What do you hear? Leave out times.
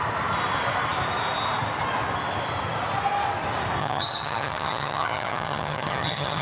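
Volleyball rally on a hardwood court in a large, echoing hall: a steady hubbub of many spectators' voices.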